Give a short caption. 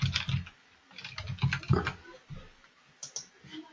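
Computer keyboard being typed on, faint, in a few short runs of keystrokes as a product name is typed into a form field.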